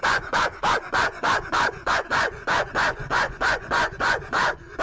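A man barking like a dog into a headset microphone: a fast, loud, evenly spaced run of barks, about four a second.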